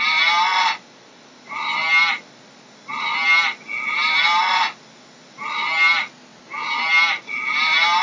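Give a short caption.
Animal calls.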